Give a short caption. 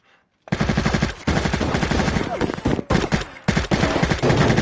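Automatic gunfire.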